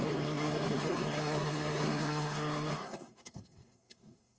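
Grizzly G4000 metal lathe running with a steady hum as it spins an aluminum pulley in the chuck, then switched off about three seconds in, its sound dying away quickly. A few light clicks and knocks follow.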